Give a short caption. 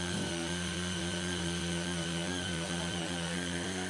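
Small petrol engine of a CY80 mini walk-behind power tiller.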